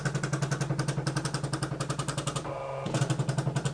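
Teletype Model 43 teleprinter's dot-matrix print head printing incoming text from the Raspberry Pi as it boots: a rapid, even ticking of the head striking the paper, with a brief break just under three seconds in.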